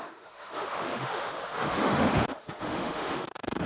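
Sea surf washing in with wind buffeting the microphone, a steady rushing noise that swells about two seconds in and briefly drops out twice near the end.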